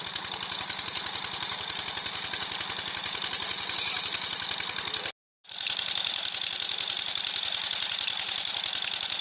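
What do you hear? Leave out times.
Tubewell pump engine running steadily with a fast, even beat, over the rush of water gushing from the outlet pipe and splashing into the concrete tank.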